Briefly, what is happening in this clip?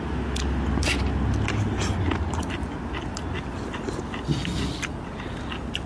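People eating soup with bread and pickled cucumbers: chewing and biting, with sharp clicks of metal spoons against ceramic bowls scattered throughout.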